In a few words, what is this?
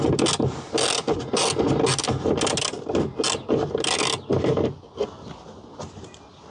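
ratchet wrench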